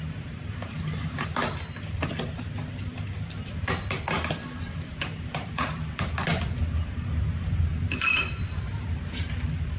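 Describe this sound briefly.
Metal fork tossing shredded vegetables in a plastic food container: scattered clicks and knocks of the fork against the container.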